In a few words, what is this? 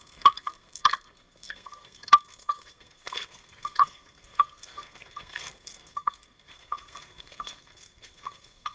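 animal bell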